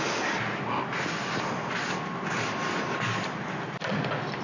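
Cloth rag wiping the oily cast-iron ways of a metal lathe's cross slide: scratchy rubbing in irregular strokes, broken off abruptly about four seconds in by a short knock.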